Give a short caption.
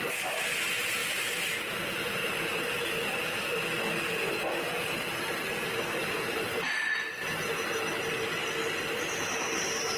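CNC vertical machining centre drilling into a copper workpiece with a twist drill: the spindle and cut make a steady hum and hiss.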